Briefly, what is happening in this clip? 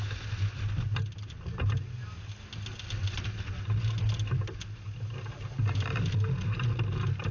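Strong wind of about 20 knots buffeting the microphone, a steady low rush, on a sailboat heeled over close-hauled. Water splashes along the hull, and there are scattered sharp knocks.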